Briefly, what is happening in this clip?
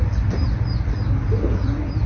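A small bird chirping in the background.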